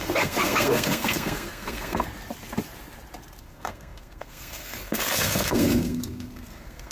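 Clattering and rustling of discarded groceries and packaging being shifted about inside a dumpster: a dense run of knocks at first, a few separate knocks, then another short burst of rustling and clatter about five and a half seconds in.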